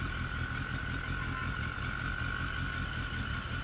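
Suzuki Bandit 1250S inline-four engine running at low speed in slow traffic, a steady low rumble with no revving. A faint steady high whine runs through it.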